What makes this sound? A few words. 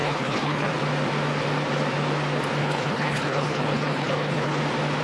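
fan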